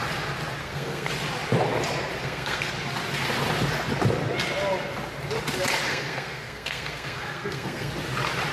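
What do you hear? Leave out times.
Ice hockey arena game sound: distant, unclear voices of players and spectators calling out, with scattered sharp knocks and clacks of sticks and puck against the ice and boards. A steady low hum runs underneath.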